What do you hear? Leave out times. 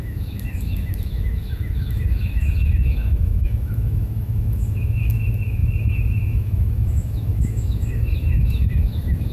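Songbirds singing and calling.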